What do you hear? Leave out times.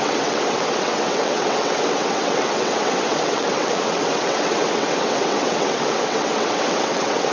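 Whitewater rapids rushing over rocks: a steady, unbroken roar of churning water.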